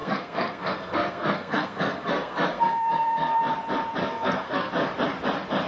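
FS class 625 steam locomotive working under steam, its exhaust beating in a quick, even rhythm of about four to five chuffs a second. About three seconds in, a single steady whistle note sounds for about a second and a half.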